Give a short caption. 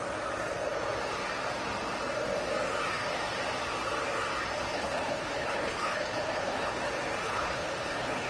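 Handheld hair dryer blowing steadily on the hair.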